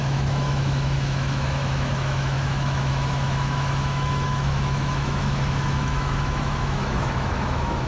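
A Ford Transit van's engine idling, a steady low hum.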